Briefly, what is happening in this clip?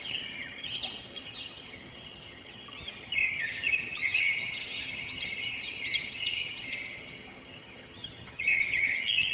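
A songbird singing.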